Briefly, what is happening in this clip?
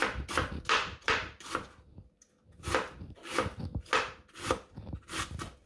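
Vegetables being cut on a plastic cutting board with a knife and kitchen scissors: runs of quick, crisp cutting strokes with short pauses between. Later on, the strokes land with a duller knock on the board.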